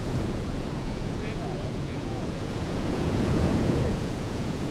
Soundscapes > Urban
AMBSea Beach with waves, birds, nearby walla, passing helicopter 6PM QCF Gulf Shores Alabama Zoom H1n
A beach in late afternoon, summer. Orange Beach, Alabama. Waves, wind, a passing helicopter. Nearby walla of adults and kids playing and swimming
wind, helicopter, beach, waves, kids-playing